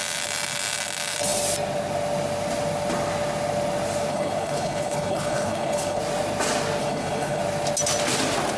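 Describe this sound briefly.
Galvo CO2 laser marking machine with a 150 W Coherent RF tube cutting thin card.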